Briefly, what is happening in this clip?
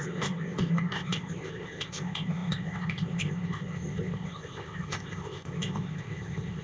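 Close-up eating sounds: a person chewing noodles and fritters, with soft wet mouth noises and scattered sharp little clicks from the metal fork and tray.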